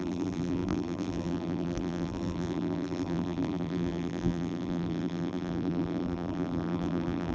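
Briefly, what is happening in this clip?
Steady low hum of an engine running without change, made of several fixed low tones over a rushing background.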